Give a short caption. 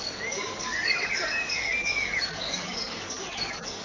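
Outdoor background noise with a bird calling.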